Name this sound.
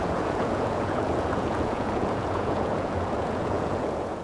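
rushing noise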